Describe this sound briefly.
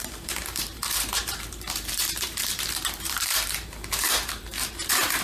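A trading-card pack's wrapper being torn open and crinkled by hand.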